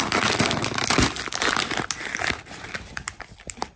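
Crisp packet crinkling as it is squeezed in the hand, with one sharp pop about a second in as the packet bursts; the crinkling then dies away.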